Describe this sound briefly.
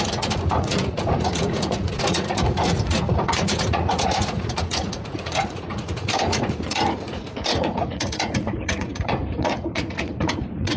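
Metal camel cart rattling and clanking as a running camel pulls it over a dirt track: rapid, irregular clinks and knocks from its hanging chains and iron frame.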